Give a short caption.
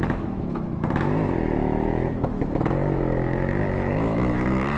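Yamaha RX100's two-stroke single-cylinder engine pulling away, its pitch rising and falling several times as the throttle is opened and eased off.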